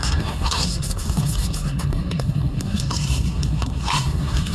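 Cat chewing dry kibble, a run of irregular crunches and clicks, one louder about four seconds in.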